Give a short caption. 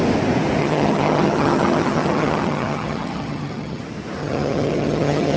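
Ocean surf.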